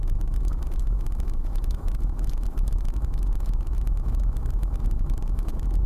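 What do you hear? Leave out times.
A car's engine and road noise heard from inside the cabin while driving: a steady low rumble with no change in pace.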